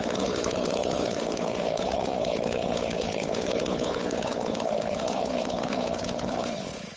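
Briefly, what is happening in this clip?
Modified Stihl MS661 two-stroke chainsaw (modified cylinder and muffler) blipped up and down a few times, held briefly at full throttle.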